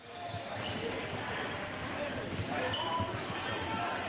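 Basketball gym ambience: balls bouncing on a hardwood court among the indistinct voices of players and onlookers, fading in over the first half second.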